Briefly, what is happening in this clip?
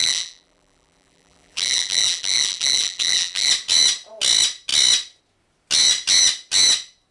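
A parrot screeching.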